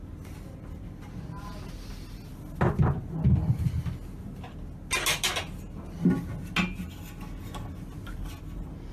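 Sharp knocks and clatter of a wooden board and hand tools being handled and set down, in small clusters about three, five and six seconds in.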